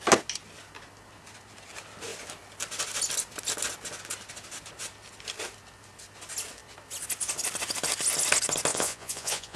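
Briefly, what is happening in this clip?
An aluminium motor plate and a foam wing being handled, the plate worked out of its slot in the foam.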